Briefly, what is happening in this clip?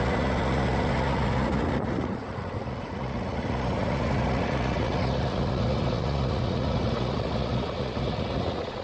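Iseki SXG324 lawn tractor engine running steadily while the hydraulic lift of its SBC650 high-tip grass collector raises the collector and brings it back down.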